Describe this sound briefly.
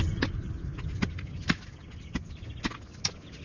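A long-handled digging tool jabbed into rocky soil to dig a post hole.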